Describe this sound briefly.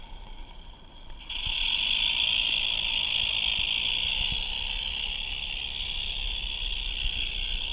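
Regner Vincent vertical-boiler live-steam model locomotive hissing steam.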